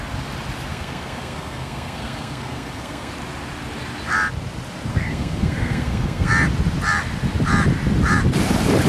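A bird calling repeatedly: about seven short calls, roughly one every half-second to second, in the second half. They sit over a low rumbling noise that grows louder about halfway through.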